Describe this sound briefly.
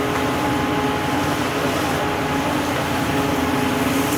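Fire engine's pump engine running with a steady, even drone, over the hiss of a fire hose spraying water.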